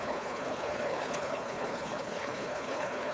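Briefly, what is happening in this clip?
Steady hiss and hum inside a Hino Profia truck's cab, from the air-conditioning fan and the running truck together.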